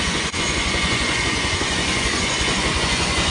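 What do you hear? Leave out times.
Steam engine driving a sawmill: steady, fast rhythmic chuffing with steam hiss.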